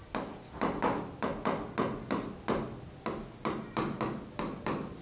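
Stylus tip tapping and clicking on the glass of an interactive display screen as a word is handwritten: a quick, slightly uneven run of sharp ticks, about four a second, starting a moment in.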